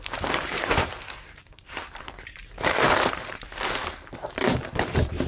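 Plastic-wrapped mailer crinkling and rustling in irregular bursts as it is handled and opened.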